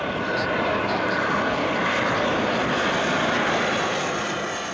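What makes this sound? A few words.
jet aircraft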